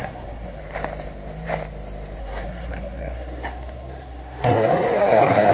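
Lada Niva engine working steadily as it climbs a muddy track, heard from behind, with a few sharp clicks. About four and a half seconds in, it cuts abruptly to a louder, closer Toyota Land Cruiser 100 engine revving up as it drives through the mud.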